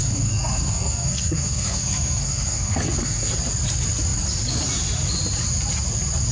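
Steady, high-pitched insect chorus in the forest, holding an unbroken drone, with a low rumble underneath.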